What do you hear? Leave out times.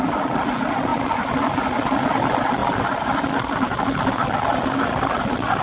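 Steady rush of riding noise from a bike-mounted camera moving with a group of road cyclists on a wet road: wind over the microphone and tyres on wet tarmac.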